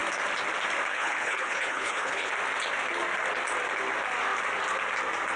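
Audience applauding, a steady patter of many hands clapping, fairly faint.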